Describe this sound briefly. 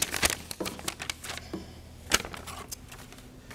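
Sheets of paper rustling and crinkling as they are handled close to a lectern microphone, in short, faint, scattered rustles.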